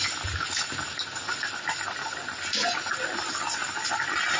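Thin curry bubbling faintly as it simmers uncovered in a nonstick pan, with a few light clicks and one sharper tap about two and a half seconds in.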